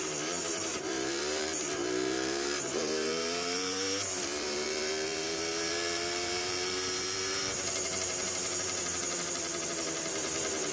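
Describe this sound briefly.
1972 Hodaka Wombat's 125 cc two-stroke single-cylinder engine running under way, its pitch rising and falling with the throttle.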